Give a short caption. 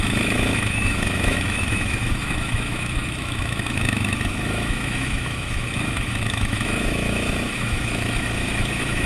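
Massey Ferguson quad bike engine running steadily while the bike is ridden, picked up by a camera mounted on the machine.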